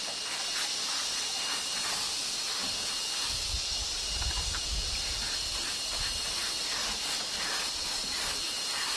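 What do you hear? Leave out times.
Insects trilling steadily in one high, unbroken tone.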